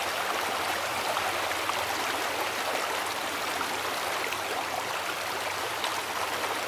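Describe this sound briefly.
Rushing water of a fast river running over rocks in rapids, a steady even noise.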